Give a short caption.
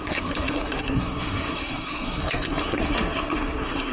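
Trek Fuel EX 7 full-suspension mountain bike riding over gravel and a dirt singletrack.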